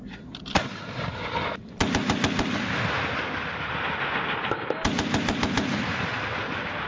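Two short bursts of 20 mm cannon fire from an AH-1Z Viper's M197 Gatling gun, about three seconds apart, each a rapid buzzing string of sharp cracks, with a single sharp bang about half a second in.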